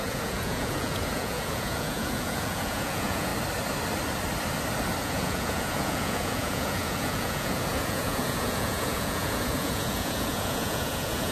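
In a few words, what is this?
waterfall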